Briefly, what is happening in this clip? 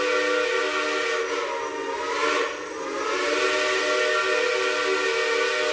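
Shay geared steam locomotive's chime whistle blowing several notes at once in long blasts.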